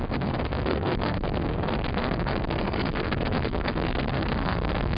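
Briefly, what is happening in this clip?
Road, engine and wind noise inside a vehicle's cabin as it drives fast, loud and harsh.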